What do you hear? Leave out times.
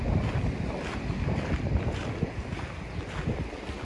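Wind buffeting the microphone over the rush of surf breaking on rocks.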